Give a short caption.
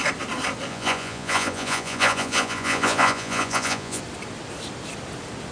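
Steel muzzle brake being screwed by hand onto an AR-15 barrel's threads, metal scraping against metal in quick, short rasping strokes, a test that it threads on freely without burrs or cross-threading.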